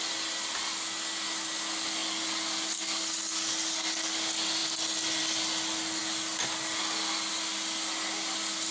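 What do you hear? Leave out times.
Vacuum cleaner running steadily on carpet with a floor tool, a steady motor hum under a hiss.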